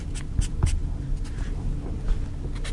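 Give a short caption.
Handwriting on a paper pad: a run of short, irregular scratching strokes.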